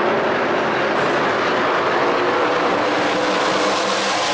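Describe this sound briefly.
A pack of NASCAR Craftsman Truck Series race trucks running at speed on a short oval, their V8 engines blending into one loud, continuous drone.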